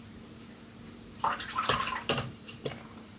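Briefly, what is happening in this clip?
Watercolour brush being worked in water and paint at the palette.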